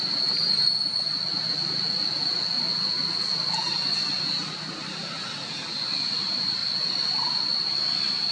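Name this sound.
cicada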